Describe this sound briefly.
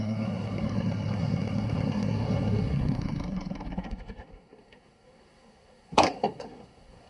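Fiat Hesston 80-66 DT tractor's diesel engine running steadily.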